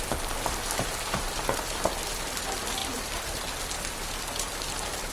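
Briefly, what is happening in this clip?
Imitation rain: a soft, steady patter of many small light ticks, like raindrops falling on a surface.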